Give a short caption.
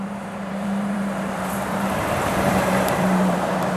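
Heavy freight lorries driving past one after another. The first pulls away with its engine rising in pitch through the gears.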